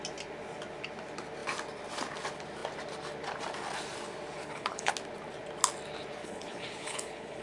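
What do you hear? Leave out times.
Scattered clicks, taps and rustles of hands handling a fast-food box meal and its packaging.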